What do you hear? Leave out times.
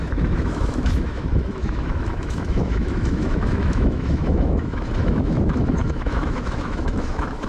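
Wind buffeting the microphone as a Giant Reign E+ electric mountain bike runs down a dirt trail, with tyre rumble and scattered knocks and rattles as the bike goes over bumps.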